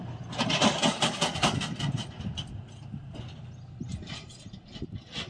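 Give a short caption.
John Deere tractor's diesel engine.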